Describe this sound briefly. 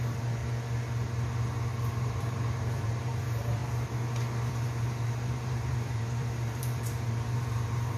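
Steady electrical motor hum from an appliance running in the room, unchanging throughout. A few light clicks come through it as shrimp are peeled by hand.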